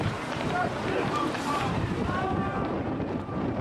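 Wind buffeting the microphone in a steady low rumble, with several short shouted calls from voices on the pitch over it.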